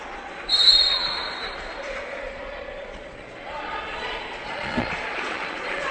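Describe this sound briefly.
Live futsal play in a sports hall: the ball being struck and bouncing on the court floor, with players' voices calling across the echoing hall.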